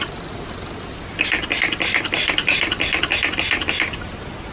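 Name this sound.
spray bottle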